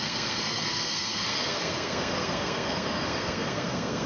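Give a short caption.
Boeing 777 jet engines running steadily as the airliners taxi, a whine made of several steady tones.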